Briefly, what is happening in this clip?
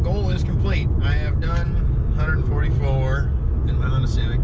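Steady low road and engine rumble of a 2017 Honda Civic EX-T heard from inside the cabin while driving at cruising speed, with a man's voice talking over it.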